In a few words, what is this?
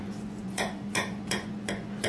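cutlery on dish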